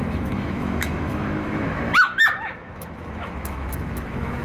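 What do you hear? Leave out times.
A dog yipping in short, high calls.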